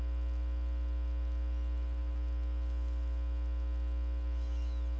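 Steady electrical mains hum, a constant low drone with a stack of even overtones above it.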